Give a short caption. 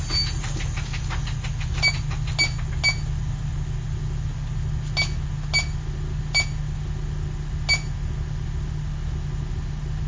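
Y1 railcar's diesel engine running as the car rolls slowly.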